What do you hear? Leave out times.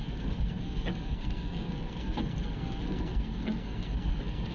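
Car driving in rain, heard from inside the cabin.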